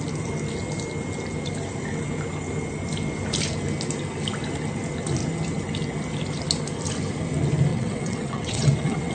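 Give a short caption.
Bathroom sink faucet running steadily into the basin. Scattered small splashes and clicks come through as hands are washed under the stream.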